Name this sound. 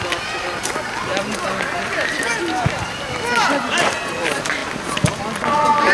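football match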